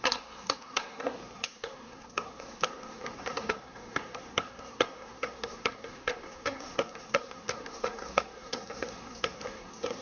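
Phillips screwdriver backing a long screw out of a Hayward pool vac's plastic housing: a steady run of light clicks, about two or three a second, as it is turned.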